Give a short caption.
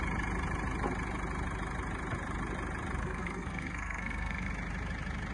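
GAZelle Next van's four-cylinder diesel engine idling steadily just after starting.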